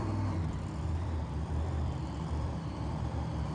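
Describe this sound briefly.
El Toro Loco monster truck's supercharged V8 engine running loud, with a high whine.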